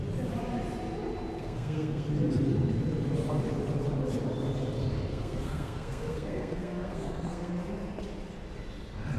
Convento de Crsito in Tomar, main hall chrch, people talking, ressonating in the space. Recorded with a pair of Primo 172 capsules in AB stereo configuration onto a SD mixpre6.